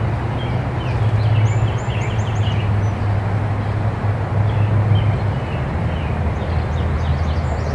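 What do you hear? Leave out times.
Canada goose goslings peeping.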